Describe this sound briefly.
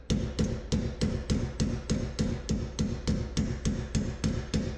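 Hammer striking a 3/8-inch socket extension used as a punch, in a steady run of quick, evenly spaced metal-on-metal blows with a ringing note, driving a worn stock bushing out of a trailer leaf-spring suspension.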